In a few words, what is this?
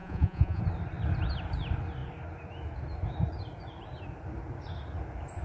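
birds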